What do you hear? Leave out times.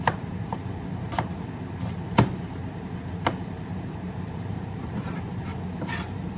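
Knife chopping garlic on a cutting board.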